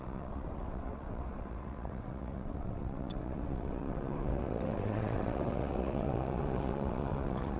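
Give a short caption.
Road traffic.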